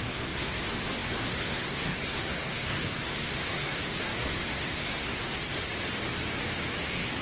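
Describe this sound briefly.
Waterfall pouring into its plunge pool.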